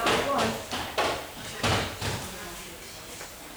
Soundscapes > Urban
Library point 002
Eindhoven public library, point 2 / / / 11:45 - 11:50. ...Wednesday November 12 2025!! Recorded with my ZOOM H5 Decibel: 39.4 - 48.9, quiet footsteps people occasionally scanning through the books and Frequent sounds: conversations between librarian and librarian or librarian to visitor, wheels of walking frames for old people